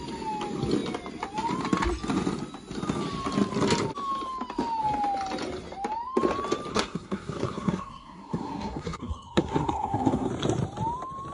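Toy ambulance siren wailing. Its pitch climbs quickly and then slides slowly down, over and over, with a rough lower noise underneath.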